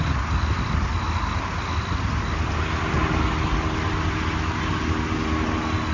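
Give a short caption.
Air-medical helicopter flying away after takeoff: a steady low rotor and engine rumble.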